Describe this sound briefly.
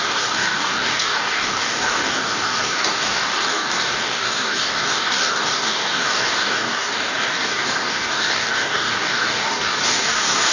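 Chicken thighs frying on a hot griddle plate over a portable gas stove: a steady sizzle, with a few sharp clicks of metal tongs as the pieces are turned.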